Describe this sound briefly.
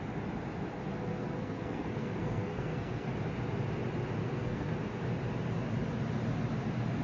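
Ventilation fans of a parked Stadler FLIRT 415-series electric train running steadily: an even rushing noise weighted to the low end.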